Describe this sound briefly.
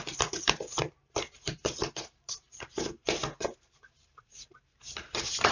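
A deck of oracle cards being shuffled by hand.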